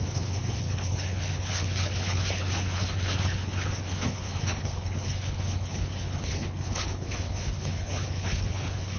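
A lemon half coated in baking soda rubbed back and forth on a cloudy headlight lens, scrubbing off the fog. A steady low hum runs underneath.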